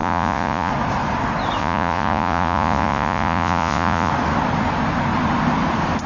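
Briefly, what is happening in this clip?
Steady rush of road traffic on a busy roundabout, with a few short clicks and rustles from a hammock being handled.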